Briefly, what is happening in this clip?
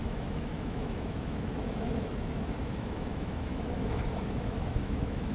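Steady chorus of insects, crickets by its sound: a constant high trill.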